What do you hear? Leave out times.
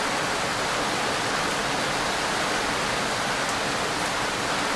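Steady gentle rain falling on window glass: a constant, even hiss with a few faint drop ticks.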